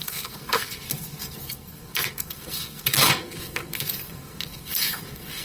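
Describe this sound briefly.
Scrap of lined notepad paper being torn by hand and handled, in short separate rips and rustles.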